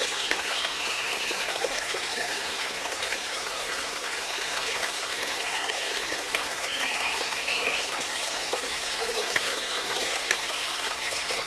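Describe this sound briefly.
Water trickling steadily, dense with small dripping and splashing clicks, with short high chirps now and then.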